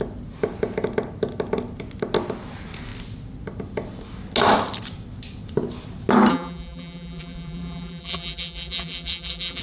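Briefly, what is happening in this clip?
Rapid light taps of a small hammer on a thin brass plate lying on a steel block, in two quick runs of strikes. Later come two single sharp knocks and stretches of quieter rhythmic rubbing on the brass.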